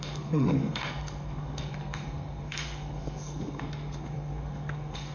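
Light plastic clicks and ticks as a USB cable is threaded through the slots of a plastic charging dock and handled. About half a second in comes a louder short sound that drops quickly in pitch. A steady low hum runs underneath.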